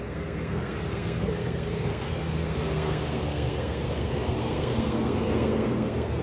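Engine drone with a low hum, swelling gradually and easing off a little toward the end, like a passing motor.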